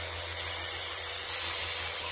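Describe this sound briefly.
Cordless electric ratchet running in one long steady spin with a thin high whine, zipping bolts out of an outboard powerhead's bottom bearing carrier.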